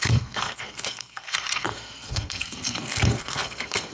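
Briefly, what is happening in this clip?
Adhesive paper name labels being peeled off a backing strip and pressed onto foil booster pack wrappers: irregular peeling rips, crinkling of the foil packs and light taps.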